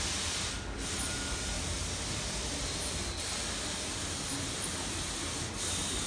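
Ceramic tile glazing line running: a steady, loud hissing machine noise as the conveyor carries tiles through, with a few brief dips.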